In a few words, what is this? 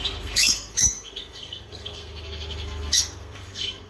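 parrot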